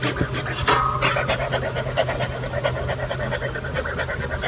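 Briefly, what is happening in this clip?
Bee smoker's bellows being pumped, a run of quick puffs of air.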